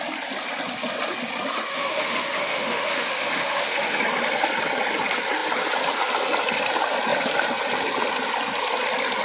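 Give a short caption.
Shallow stream water pouring over a rock ledge and splashing into the water below, a steady rushing noise.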